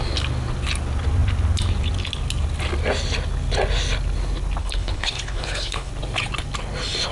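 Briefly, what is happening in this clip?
Close-up eating sounds of fried instant noodles.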